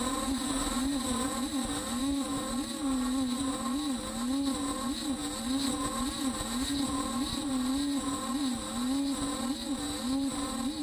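Spindle of a Beaver HDZero CNC router milling 1/2-inch aluminum tool plate: a loud, continuous machining whine whose pitch keeps dipping and rising, with a thin steady high whine above it.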